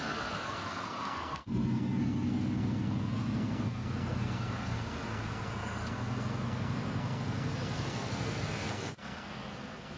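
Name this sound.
siren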